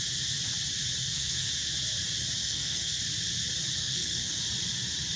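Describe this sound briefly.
Steady, high-pitched drone of an insect chorus, unchanging throughout.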